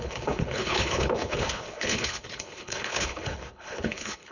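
Clear plastic packaging crinkling and rustling in irregular crackles as cellophane-wrapped scrapbook supplies are picked up and moved about.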